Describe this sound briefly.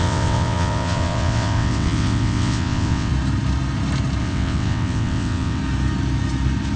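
A 95 hp tractor's diesel engine running steadily under load, powering a Muthing MU-O200 flail mulcher as it shreds bracken fern and grass.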